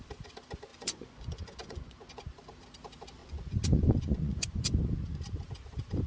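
A 2 mm stick-welding electrode scratching and tapping on steel to strike an arc, with irregular clicks and crackling and louder rough bursts about three and a half to four and a half seconds in. The arc is hard to get going with these thin rods.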